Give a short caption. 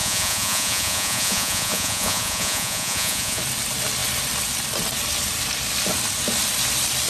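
Minced pork and diced carrot sizzling in a wok, just seasoned with oyster sauce and fish sauce.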